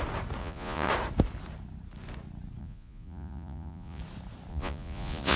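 Tabby kitten purring close to the microphone, a steady pulsing low rumble. A few brief rustles and a sharp knock break in, the loudest about five and a half seconds in, as fur rubs against the phone.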